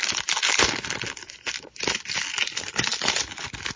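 Foil wrapper of a 2015 Donruss football card hobby pack being torn open and crinkled by hand: a dense run of crackles, loudest about a second in.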